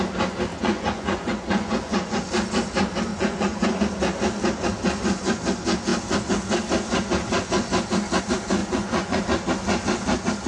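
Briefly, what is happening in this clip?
BR Caprotti Standard Five 4-6-0 steam locomotive 73129 working a train, its exhaust beating evenly over a steady steam hiss.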